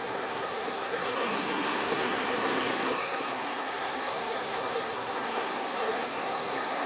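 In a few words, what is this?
hair dryer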